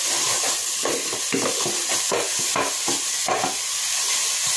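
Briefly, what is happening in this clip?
Scrambled eggs with diced tomato and onion frying in an aluminium pot with a steady sizzle.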